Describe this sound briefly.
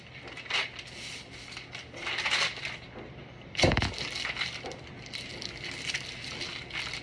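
Paper and plastic wrapping crinkling and tearing as a bulk chocolate block is cut from its sack with scissors and unwrapped.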